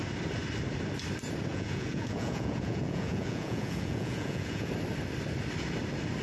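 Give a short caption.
A loaded freight train's open wagons rolling steadily past: a continuous rumble of steel wheels on the rails, with a few sharp clicks now and then.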